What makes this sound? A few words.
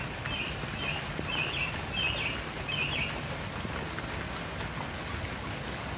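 songbird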